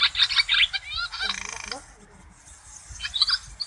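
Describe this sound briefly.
A flock of swallows twittering: many quick, high chirps overlapping.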